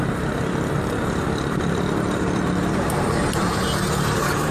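Steady rumble of road traffic around an open-air street-food stall, with a few short sharp clicks partway through.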